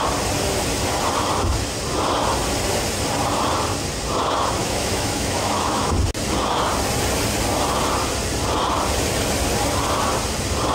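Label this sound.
breathing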